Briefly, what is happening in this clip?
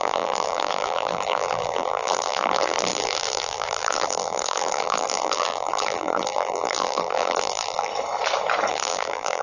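Rava (semolina and potato) nuggets deep-frying in a kadhai of hot oil on a medium flame: steady bubbling and sizzling with many small crackling pops.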